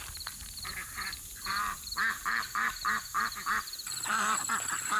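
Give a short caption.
Domestic ducks quacking over and over in short calls.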